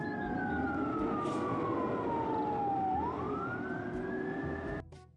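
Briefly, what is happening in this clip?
Fire engine siren wailing as the truck drives past.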